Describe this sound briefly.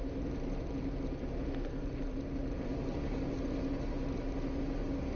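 Peterbilt 389 semi truck at highway cruising speed: a steady diesel engine drone with one constant hum, under a loud, even rumble of road and wind.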